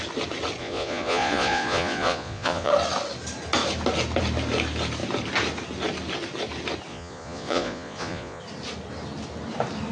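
Metal spatula scraping and stirring around a steel wok of thick, bubbling sauce, with a few sharp clinks of the spatula against the pan.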